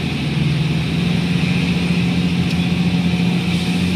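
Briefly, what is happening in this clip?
Car driving on a winding hill road, heard from inside the cabin: a steady low engine hum with tyre and road noise.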